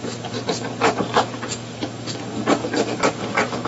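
Scissors snipping through folded Ankara print fabric and a paper pattern: a run of faint, quick snips that come faster toward the end.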